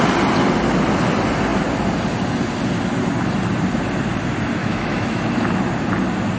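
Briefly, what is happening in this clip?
Meitetsu 9500-series electric train creeping into the platform and slowing to a stop.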